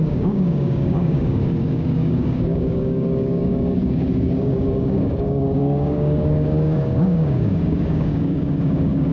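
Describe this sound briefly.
Several sport motorcycle engines running together in a group ride, their pitches rising and falling as riders roll on and off the throttle.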